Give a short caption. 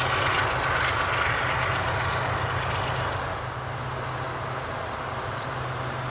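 Manifest freight train cars rolling past on the rails.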